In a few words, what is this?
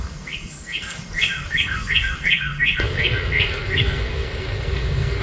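bird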